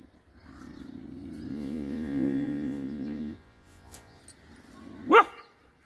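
A black-and-tan dog growling low and steadily for about three seconds, louder as it goes and cutting off suddenly, then giving one sharp bark a couple of seconds later, warning off monkeys.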